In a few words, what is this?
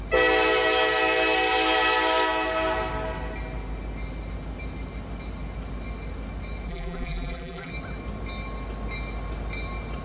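train horn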